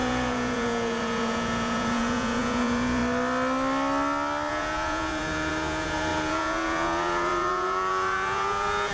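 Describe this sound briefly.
Yamaha FZR250R's 250 cc inline-four engine running at high revs while climbing, with wind noise. The pitch rises slowly.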